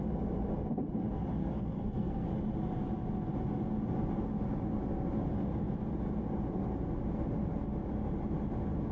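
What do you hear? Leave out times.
JR 313 series electric train running, heard from inside motor car MoHa 313-9: steady wheel and rolling noise with the faint whine of its Toshiba IGBT inverter and traction motors. The whine rises slowly in pitch, a sign of the train gaining speed under power.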